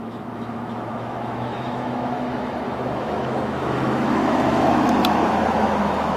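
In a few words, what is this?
car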